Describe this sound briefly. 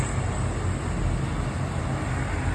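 Steady low mechanical rumble with an even hiss over it, with no distinct events.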